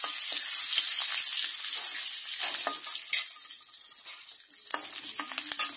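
Garlic cloves sizzling in hot oil in a wok, stirred with a steel spoon that scrapes and clinks against the pan now and then. The sizzle is loudest at first and eases off over the second half.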